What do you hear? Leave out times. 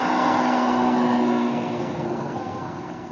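Sound module in a Tamiya Knight Hauler RC tractor-trailer playing a recorded real truck engine as the model drives past.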